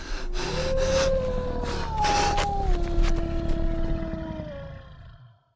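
A man's heavy breathing in short noisy breaths over a low rumble, with held tones that step down in pitch a few times, all fading out about five and a half seconds in.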